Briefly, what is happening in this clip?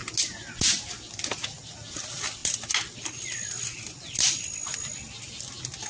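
Sharp snaps and knocks of dry sticks being handled, broken and laid onto a small smouldering wood fire. They come singly at irregular intervals, about seven in all.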